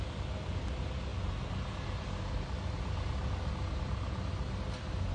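Steady low rumble of heavy machinery running, with a constant hum over it and two faint ticks.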